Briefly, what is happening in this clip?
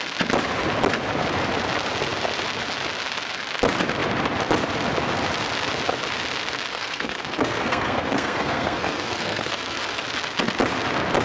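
Daytime fireworks barrage.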